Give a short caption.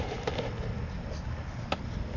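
Longboard wheels rolling over rough concrete.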